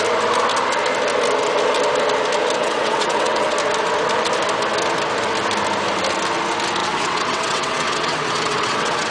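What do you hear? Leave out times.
Large-scale garden-railway model freight train rolling past, its wheels clicking rapidly and steadily over the rail joints with a mechanical whir.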